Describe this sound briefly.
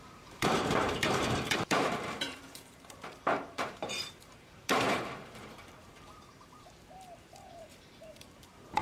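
Cleaver on a wooden chopping board: several sharp whacks crushing garlic cloves.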